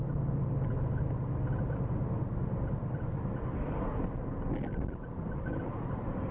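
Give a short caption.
1979 Ford Mustang Pace Car's engine running under way, heard from inside the cabin with road noise.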